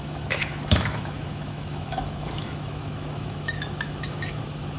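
A few light clinks of a metal spoon against a metal pressure-cooker pot and a small bowl as salt and tamarind water are added to the sambar, the sharpest a little over half a second in, with faint small ticks later on. A steady low hum underneath.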